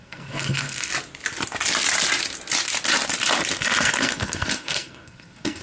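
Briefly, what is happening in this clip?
Plastic wrapper of a Topps Match Attax trading-card pack crinkling as it is handled and torn open.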